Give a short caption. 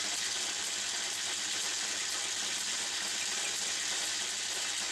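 Old metal lathe running, fairly noisy, with a steady multi-tone motor and gear hum while a cutting tool turns down a small rod. It starts right away, holds steady.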